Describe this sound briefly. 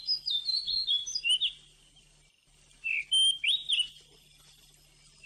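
Oriental magpie-robin (kacer) singing.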